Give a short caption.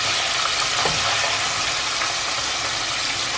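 Battered chicken deep-frying in hot oil in a pot.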